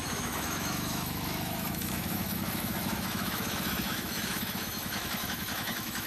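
Hydraulic vibratory tamp on a Cat 308 mini excavator driving a wooden piling down into the bottom: a loud, fast, even pulsing that holds steady.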